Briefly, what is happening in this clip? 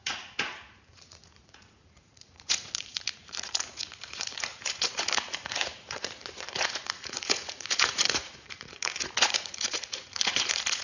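Plastic piping bags filled with slime crinkling and crackling as hands squeeze and handle them.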